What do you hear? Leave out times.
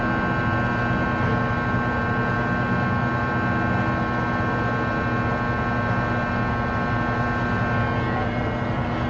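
Electric hair clippers running with a steady buzz while cutting hair.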